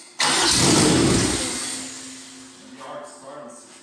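Turbocharged Honda H23 VTEC engine in a drag-built Civic starting up with a sudden loud burst about half a second in. The sound then falls away over the next two seconds to a much quieter, steady level.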